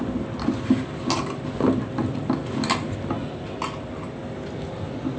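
Hands mixing chopped raw mango pieces in a stainless-steel bowl: soft shuffling of the pieces with a few sharp clinks against the bowl's metal side.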